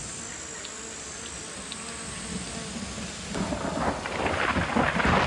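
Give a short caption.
Thunderstorm.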